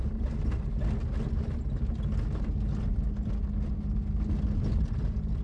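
Car driving along: a steady engine drone over continuous low road rumble.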